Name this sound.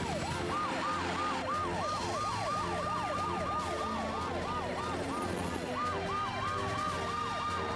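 siren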